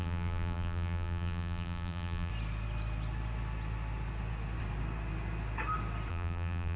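Steady low drone of a tractor pulling a slurry tanker across a field, with birds chirping over it. The drone cuts off suddenly at the very end.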